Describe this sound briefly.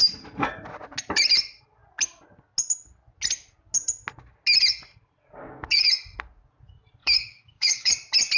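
Lovebirds calling.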